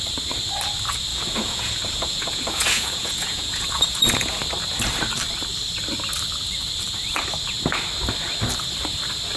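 Steady high-pitched chirring of insects, likely crickets, in the background, with scattered small clicks and smacks of someone eating by hand: chewing, and fingers picking rice and chicken off a plate. A sharp click about four seconds in is the loudest sound.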